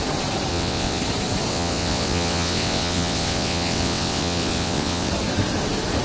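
Steady, even background noise of a large store interior while riding an escalator, with no distinct sounds standing out.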